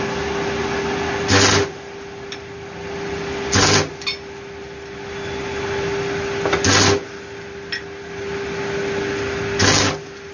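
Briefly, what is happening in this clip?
Arc welder with a stick electrode making short tack welds on steel CV-joint parts.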